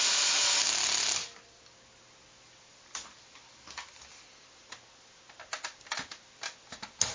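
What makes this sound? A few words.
drill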